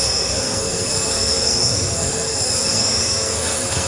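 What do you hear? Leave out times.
Cricket-like chirping.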